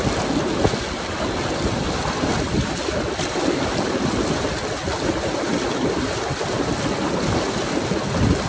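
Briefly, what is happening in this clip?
Hot tub jets churning and splashing the water steadily, close to the microphone, with wind buffeting the microphone.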